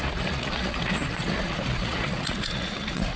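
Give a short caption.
Mountain bike being ridden.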